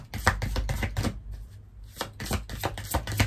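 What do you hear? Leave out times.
A deck of oracle cards being shuffled by hand: quick, irregular card-on-card slaps and clicks.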